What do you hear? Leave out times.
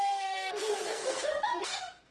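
Air squealing out of a stretched rubber balloon neck: a loud, fart-like raspberry tone that drops in pitch, holds steady.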